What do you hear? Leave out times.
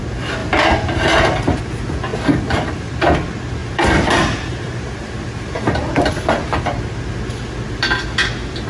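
Steel bumper brackets and plates clanking and knocking against each other as they are fitted together by hand: irregular sharp metallic knocks with pauses between.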